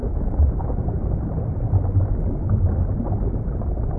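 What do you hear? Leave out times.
Underwater ambience: a low, muffled rumble of moving water, steady with a few slow swells in loudness.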